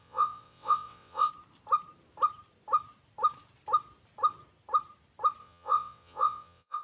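A bird call: one short note repeated in a very even rhythm, about two a second, with a weaker note just after six and a half seconds in.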